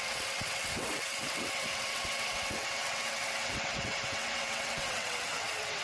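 Xtra Power XPT 417 125 mm marble cutter running unloaded at full speed with a high whine. About five seconds in it is switched off and winds down, its pitch falling.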